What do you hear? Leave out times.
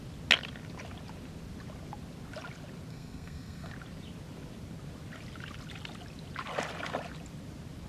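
Hands groping and sloshing through shallow muddy water, faint and scattered, with short splashes and a few sharp clicks.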